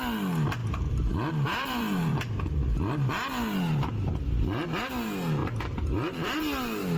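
Kawasaki Z900 inline-four engine through an aftermarket exhaust, blipped repeatedly, revving up and falling back about once a second, with short sharp cracks between the revs.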